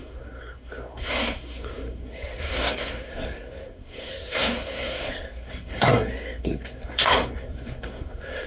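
Hairbrush stroking through long hair, a soft swish every second or two. Two louder, sharper sounds come a little past the middle.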